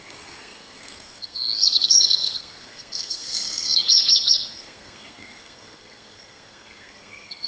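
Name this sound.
songbird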